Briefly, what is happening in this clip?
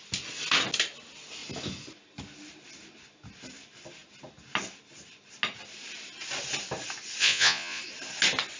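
Long, thin wooden rolling pin (oklava) working a sheet of hand-stretched baklava dough on a floured wooden board: soft rolling and rubbing, with several sharp wooden knocks.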